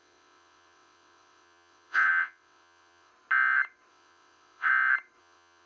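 Three short bursts of Emergency Alert System end-of-message data tones, about a second and a half apart, played through a portable CD boombox radio's speakers. They mark the close of a Child Abduction Emergency (Amber Alert) broadcast.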